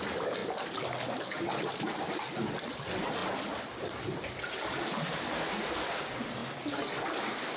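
Sea swell sloshing, gurgling and splashing against the rock inside a sea cave, belching and growling as it surges.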